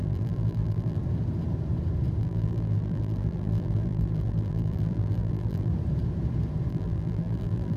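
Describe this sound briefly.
Boeing 777-200LR heard from inside the cabin on its takeoff roll: the GE90 turbofan engines at takeoff power and the airliner's run down the runway make a loud, steady, low rumble, with a faint steady whine above it.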